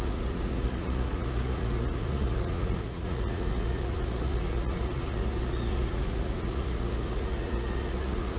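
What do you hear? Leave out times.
A steady low hum.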